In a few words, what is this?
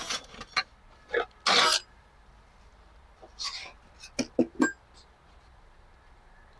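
hole saw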